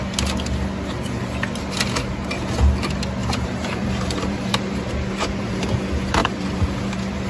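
Scattered light clicks and taps of the Jeep Wrangler's radio head unit, dash trim and wiring being handled, with one sharper click about six and a half seconds in, over a faint steady hum.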